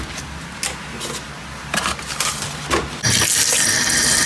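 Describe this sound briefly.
A few light knocks and clatters.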